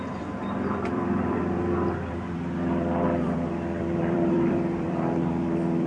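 Cessna F152 light aircraft flying low overhead, its four-cylinder piston engine and propeller giving a steady drone that swells a little midway as it passes.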